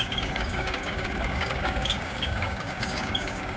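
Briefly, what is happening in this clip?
Kubota U30-5 mini excavator's diesel engine running while its hydraulics work the boom, arm and bucket, with a few clanks.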